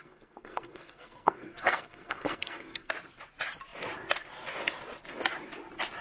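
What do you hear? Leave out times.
People eating noisily: slurping noodles and chewing.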